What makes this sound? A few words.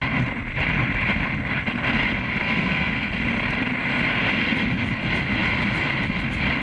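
sled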